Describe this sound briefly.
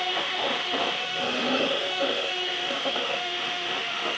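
Electric hand mixer running, its beaters whipping cream in a steel bowl with a steady motor whine.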